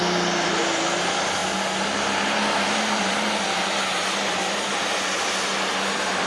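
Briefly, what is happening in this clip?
Turbocharged diesel engine of an International 1066 super stock pulling tractor at full throttle, running loud and steady as it drags the weight-transfer sled down the track.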